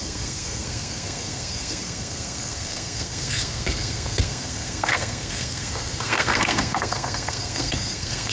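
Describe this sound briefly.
Insects chirping in a steady, high, pulsing trill.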